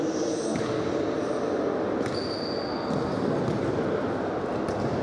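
Futsal ball being kicked and bouncing on a sports-hall floor: a few sharp knocks over the steady, echoing din of the hall, with a brief high squeak about two seconds in.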